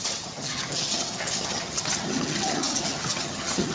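Pulis trotting on a hard tiled floor: a busy run of claw clicks on the tiles, mixed with the handlers' footsteps.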